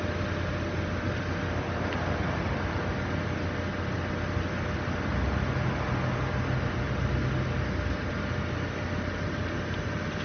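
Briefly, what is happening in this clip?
Steady hum of the electric blower fans that keep the lawn inflatables inflated, with a faint constant whine over it.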